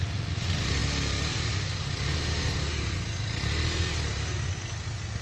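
Motorcycle engines running, a steady low rumble, with faint crowd voices behind.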